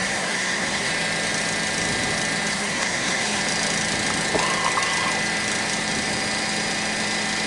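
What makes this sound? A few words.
electrical hum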